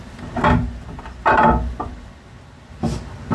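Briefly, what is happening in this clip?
A steel camshaft is slid by hand out of an Isuzu E120 diesel engine block.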